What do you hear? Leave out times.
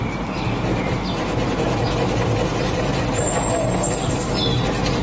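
Amethyst stone being rubbed back and forth by hand on a wet 40/28-micron diamond plate with a rubber backing: a faint, steady scratchy grinding as the coarser scratches are lapped out.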